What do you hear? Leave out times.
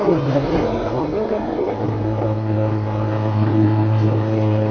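Racing car engine running.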